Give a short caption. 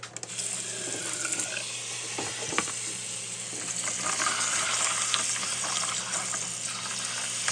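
Kitchen faucet running into a sink and a plastic bowl while celery and carrots are rinsed by hand.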